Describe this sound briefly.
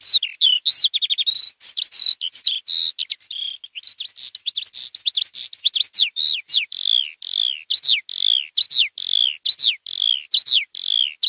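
Eurasian skylark singing: a continuous, rapid stream of high chirps and whistles with no pause.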